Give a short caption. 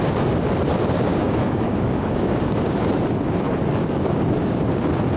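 Strong wind buffeting the microphone, a steady loud rumbling noise, with sea surf breaking underneath.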